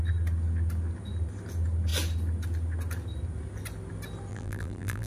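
Baby monkey sucking milk from a feeding bottle: irregular small clicks and smacks at the teat, one sharper click a little over halfway through, over a low steady hum.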